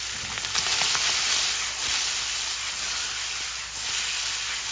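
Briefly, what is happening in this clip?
Pork slices and sliced green peppers sizzling steadily in oil in a frying pan, with a few scattered knocks of a spatula against the pan.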